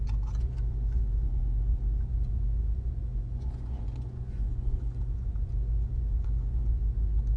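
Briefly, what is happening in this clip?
Small plastic clicks and rattles of a motion detector's housing and its wires being handled while the detector is wired, heard in scattered bunches over a steady low hum.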